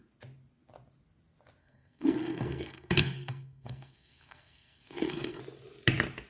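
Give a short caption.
Plastic containers scooping and pouring foamy liquid laundry soap in a plastic basin: several short bouts of sloshing and splashing.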